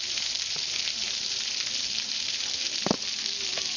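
Steady high hiss of a bicycle rolling along the road, with a single sharp knock about three seconds in.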